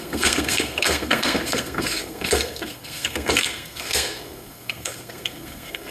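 Quick, irregular light metal clicks and scrapes of an AR-15 buffer tube being screwed by hand into the lower receiver's threads. The clicks come thick for about five seconds, then thin out.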